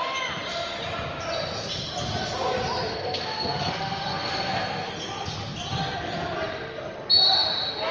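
Indoor basketball game: a ball bouncing on the hardwood court, sneakers squeaking, and spectators talking and calling out. About seven seconds in there is a sudden loud rise of shouting and cheering.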